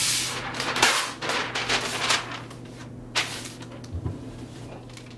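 A sheet of paper pulled off a roll, a loud rush of noise lasting about a second, then crackling and rustling as the sheet is handled and smoothed flat, with one more sharp rustle a little before three and a half seconds in.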